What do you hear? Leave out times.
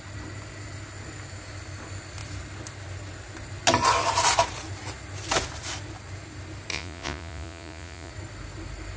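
Flatbread being handled in a non-stick frying pan on the stove.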